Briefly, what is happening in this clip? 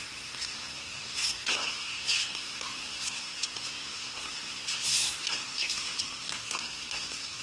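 Tennis rally: sharp pops of racket strings hitting the ball.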